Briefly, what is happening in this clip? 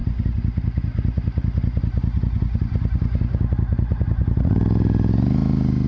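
2004 Honda RC51's 1000cc V-twin engine running at low revs with distinct separate beats as the bike slows for a stop sign.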